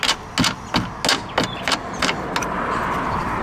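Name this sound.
boat hardware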